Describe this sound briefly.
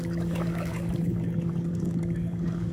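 Lake water lapping and trickling around a stand-up paddleboard, with small drips and ticks, over a steady low hum.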